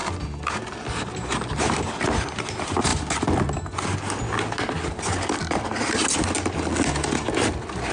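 Cardboard shipping boxes being handled and opened by hand: irregular rustling, scraping and tearing of cardboard with many small knocks, the sharpest about three and a half seconds in.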